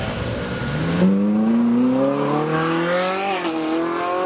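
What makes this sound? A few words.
sports car engine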